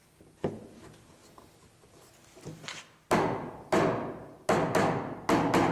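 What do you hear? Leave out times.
Mallet blows on a pine stool's leg assembly, driving its tongue-and-groove joints down into the round seat.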